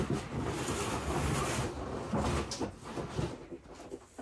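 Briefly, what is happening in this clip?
Cardboard shoe boxes being slid out of a large cardboard shipping carton and set down on a wooden floor: rustling and scraping cardboard with scattered knocks.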